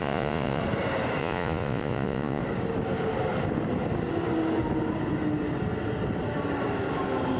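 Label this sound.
train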